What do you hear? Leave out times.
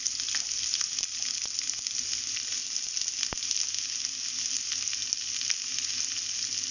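Chopped red onions sizzling in hot oil in a non-stick frying pan, a steady hiss with a few sharp crackles. The onions have just gone into oil tempered with mustard seeds and curry leaves and are starting to sauté.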